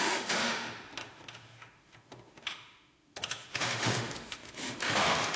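Plastic side panel of a Canon inkjet printer being pried off its tabs with a flat screwdriver: rapid plastic clicks and scraping as the tabs release, with the loudest scrape near the end as the panel comes away.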